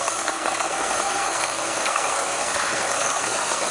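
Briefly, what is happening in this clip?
Electric mountainboards riding hard: motor and drivetrain whine rising and falling with speed over a steady mechanical rattle from the wheels rolling on the track.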